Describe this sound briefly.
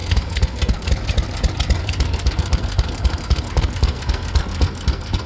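Antique stationary gas engines running, a rapid, even beat of exhaust pops over a low rumble.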